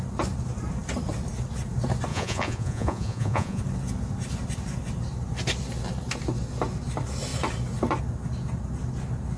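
Clothing brushing and rubbing close to the microphone, with scattered light clicks and taps, over a steady low rumble.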